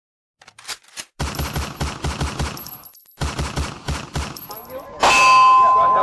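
Two strings of rapid automatic gunfire, about six or seven shots a second, with a short break between them. About five seconds in comes a loud shot followed by a steady metallic ringing, and another sharp shot near the end.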